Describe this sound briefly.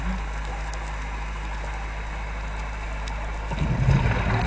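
Underwater sound through a camera housing.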